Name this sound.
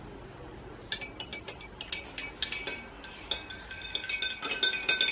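spoon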